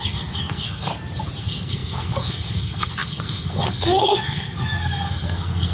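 Chickens clucking, with many short, high, falling peeps and one louder call about four seconds in, over a steady low hum.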